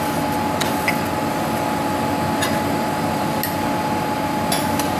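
Steady restaurant-kitchen background hum with a faint constant tone, and a handful of light ticks and clicks scattered through it.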